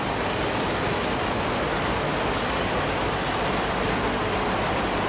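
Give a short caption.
Diesel engines of semi trucks idling at the fuel islands, a loud, steady drone with no break.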